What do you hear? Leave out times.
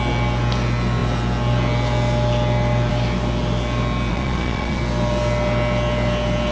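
Electric hair clippers with a low comb guard running with a steady hum as they are passed over short hair at the side of the head.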